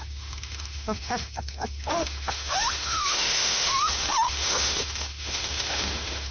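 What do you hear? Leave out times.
Newborn Bully Mastiff puppies giving short, faint, high squeaks and whimpers, with rustling of the dry straw bedding.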